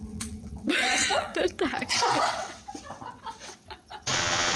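A girl's short giggling laughter, then, about four seconds in, a burst of loud, even hiss that starts and stops abruptly and lasts about a second and a half.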